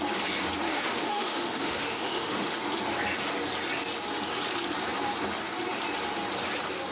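Chicken curry gravy bubbling and sizzling in a nonstick kadai as a spatula stirs chunks of capsicum, onion and chicken through it: a steady, watery simmer.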